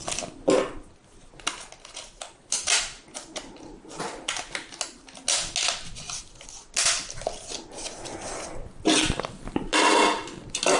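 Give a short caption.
Plastic hard-disk tray and its snap-on side rails being clipped back onto a 3.5-inch drive and handled: a run of sharp clicks and snaps.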